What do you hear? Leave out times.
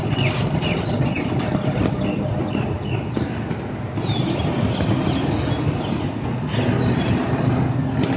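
Steady low rumble of distant city traffic, with birds chirping now and then over it in short, quick, falling calls.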